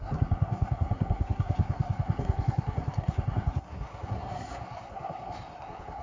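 An engine running with a steady fast beat, about a dozen pulses a second, dropping in level about three and a half seconds in.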